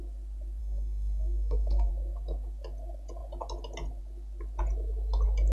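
Light, irregular clicks of a computer keyboard and mouse, sparse at first and coming thick from about one and a half seconds in, over a steady low hum.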